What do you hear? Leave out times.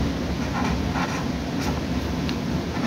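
Pen writing on a sheet of paper: a run of short, faint scratchy strokes over a steady low background hum.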